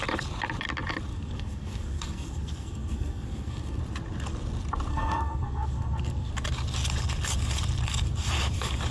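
Scraping, rustling and crackling of soil and dry leaf litter as termite mushrooms are dug out of the ground. The crackles are busiest at the start and again in the second half, over a steady low rumble.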